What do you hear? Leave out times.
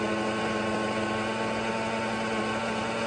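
Hamilton Beach single-serve blender running steadily as it blends banana and mango.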